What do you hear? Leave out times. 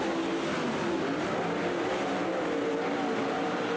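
A pack of dirt late model race cars running V8 engines at racing speed around a dirt oval. Several engines sound at once, loud and continuous, their pitch rising and falling as the cars lap past.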